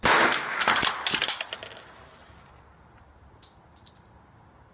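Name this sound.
rifle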